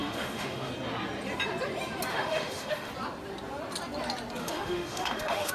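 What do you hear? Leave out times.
Crowded-restaurant chatter from many voices, with clinks of dishes and metal serving utensils.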